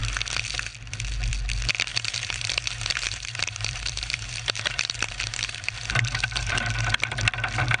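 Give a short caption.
Storm-chase vehicle driving through heavy rain on a wet road: a steady low road and engine rumble under a hiss of rain and tyre spray, peppered with sharp hits.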